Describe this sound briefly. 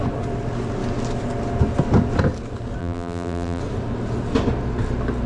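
Steady hum of restaurant equipment, with several fixed tones over a low rumble, and short knocks and clatters of things being handled behind the counter.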